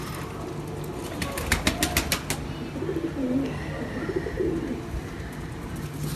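Domestic pigeons cooing faintly, off and on, with a quick run of light clicks about one and a half seconds in.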